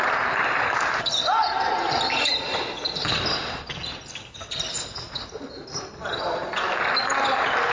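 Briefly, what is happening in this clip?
Basketball game sounds in a large, echoing sports hall: the ball bouncing on the court amid players' movement. The sound level drops off abruptly several times, as the action cuts from one play to the next.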